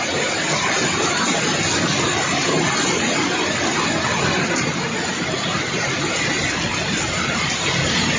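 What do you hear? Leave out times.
Heavy rain pouring steadily.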